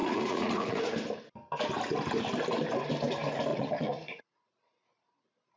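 A pink vitamin drink poured fast from two upturned plastic bottles at once into a tall glass, splashing loudly. The flow breaks off briefly about one and a half seconds in, resumes, and stops abruptly about four seconds in, leaving silence.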